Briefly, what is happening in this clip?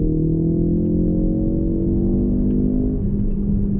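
Ford Focus RS's turbocharged 2.3-litre EcoBoost four-cylinder pulling hard at full throttle in third gear on a Cobb Stage 1 tune, heard from inside the cabin, its note rising steadily in pitch.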